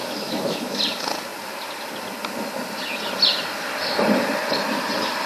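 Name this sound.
bird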